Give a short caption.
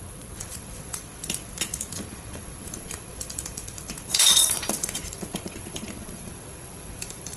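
A budgie picking and chewing at a woven twig ball: faint, irregular dry clicks and crackles of beak on wicker.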